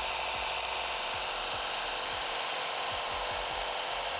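Small portable air compressor running steadily, pumping air into a car's rear air shocks.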